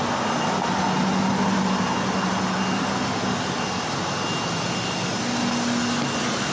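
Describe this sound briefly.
Passing road traffic: the tyre and engine noise of cars swells and fades a couple of times over a steady low hum.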